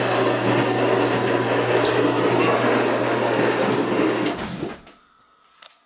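Electric motor of an Arjo Freedom bath running with a loud, steady hum, cutting off about four and a half seconds in, followed by a few faint clicks. The relays in its control box are switching on by themselves, so the unit cycles with nobody operating it.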